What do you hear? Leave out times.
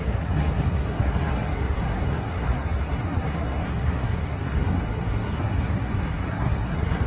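Kawasaki-CRRC Sifang T251 MRT train standing at an underground platform with its doors open, giving a steady low hum and rumble.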